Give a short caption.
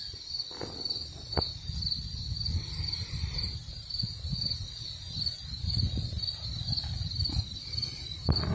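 Crickets chirring steadily in an evenly pulsing high trill, over a low, uneven rumble on the microphone.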